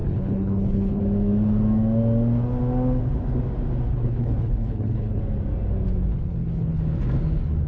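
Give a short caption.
Stock Mazda RX-8's twin-rotor Renesis rotary engine driven hard on a race track.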